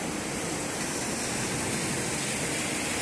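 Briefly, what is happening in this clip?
Steady outdoor background hiss with no distinct events.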